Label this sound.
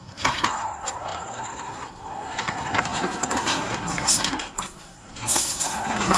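floor jack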